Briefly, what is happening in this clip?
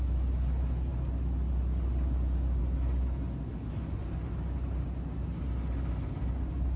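Twin diesel engines of a Viking 64 sportfishing yacht running at cruise speed, a deep steady drone, with the rush of the churning wake behind the stern.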